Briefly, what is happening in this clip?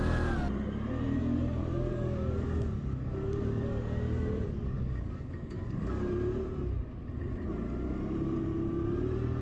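CFMoto X8 ATV's V-twin engine running under way, its pitch rising and falling repeatedly as the throttle is worked.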